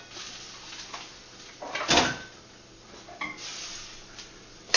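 Cookware and utensils handled at the stove as the splatter guard comes off and tongs are picked up: a loud clatter about two seconds in and a lighter knock a little later. Near the end comes a sharp clank of tongs in the stainless sauté pan, and the sautéed green beans start sizzling again.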